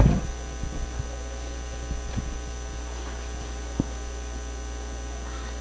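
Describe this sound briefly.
Steady electrical mains hum through a PA sound system.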